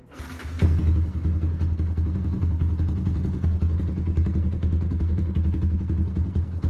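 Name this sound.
motorcycle engine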